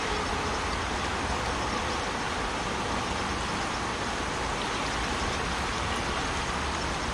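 Steady rushing of a fast-flowing, choppy river.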